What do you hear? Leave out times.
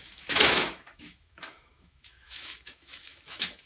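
Motorcycle front forks being pumped, the front brake held while the bike is pushed forward: irregular knocks and creaks as the suspension compresses and rebounds.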